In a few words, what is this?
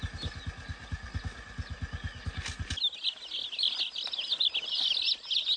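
chicks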